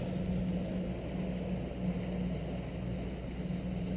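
Small boat's motor running at a steady, even pitch while the boat is under way, with a haze of water and wind noise.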